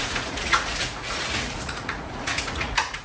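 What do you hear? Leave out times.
Small plastic LEGO bricks clattering and rattling as a hand rummages through them in a plastic zip-lock bag, mixed with clicks of bricks being handled.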